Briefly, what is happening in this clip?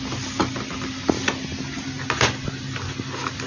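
Small clear plastic storage drawers and a plastic box being handled: scattered sharp clicks and knocks.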